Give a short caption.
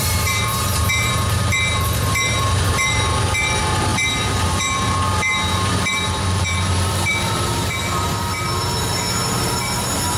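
Freight locomotives, a Norfolk Southern SD60I leading two BNSF ES44s, passing loud and close with a bell ringing repeatedly.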